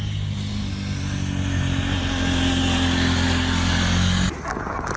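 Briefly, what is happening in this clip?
KTM RC 390 motorcycle's single-cylinder engine running at fairly steady revs, growing gradually louder.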